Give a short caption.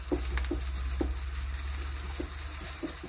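Eggplant frying in oil, a steady sizzle, while a fork clicks and scrapes against a plate as eggs are beaten and an eggplant slice is coated in them.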